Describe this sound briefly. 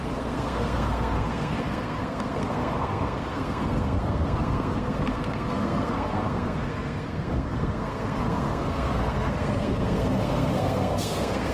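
Articulated lorry's diesel engine running at low revs as it creeps out of a junction, with a few short air-brake hisses, while cars and lorries sweep past on the main road one after another.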